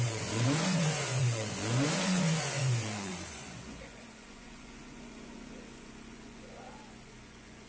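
Hyundai DOHC 16-valve four-cylinder engine on its first start-up, revved up and down a few times with the throttle. It then drops back to a steady idle about three and a half seconds in.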